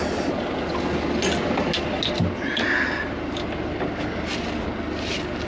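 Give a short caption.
Water sloshing against a small boat.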